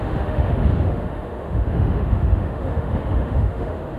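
Wind buffeting the microphone of a moving motorbike as it rides along the road: a gusty low rush, with engine and road noise underneath.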